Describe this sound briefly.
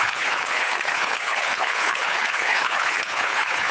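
Audience applauding, a dense, steady clapping that carries on through.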